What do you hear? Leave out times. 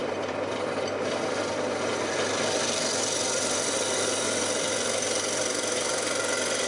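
A tool rubbing against the face of a wooden disc spinning on a wood lathe.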